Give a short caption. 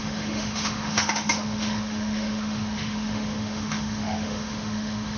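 Metal spatula and fork clinking and scraping on a steel teppanyaki griddle.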